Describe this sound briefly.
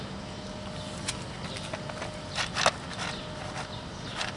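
Cat crunching dry kibble.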